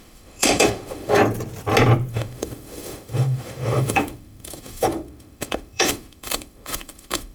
Sound effects > Objects / House appliances
Stirring up the insides of a fireplace with a metal rod A-B
Subject : Moving the ash of a fireplace with a metal rod. Date YMD : 2025 04 19 Location : Gergueil France. Hardware : Tascam FR-AV2, Rode NT5 A-B Weather : Processing : Trimmed and Normalized in Audacity.